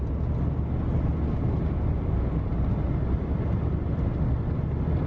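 A vehicle driving at a steady speed, heard from inside the cab: a steady low engine and road rumble.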